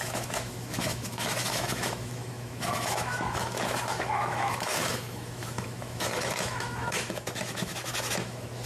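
Brown paper bag crinkling and rustling in repeated short bursts as a hand pushes and handles it, the loudest burst a little past the middle.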